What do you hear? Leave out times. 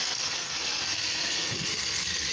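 Battery-powered toy train's small electric motor whirring steadily as it runs on plastic track.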